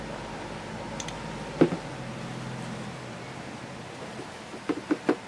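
A steady low hum with a single knock about two seconds in, then a quick run of soft pats near the end as hands press dry seasoning onto whole fish in a metal baking tray.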